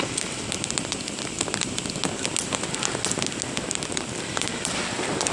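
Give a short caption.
Wood campfire crackling.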